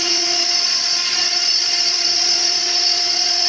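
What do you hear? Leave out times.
CNC router spindle motor, driven by a variable-frequency inverter and set to 24,000 rpm, running at steady high speed: a continuous high-pitched whine over a lower steady hum.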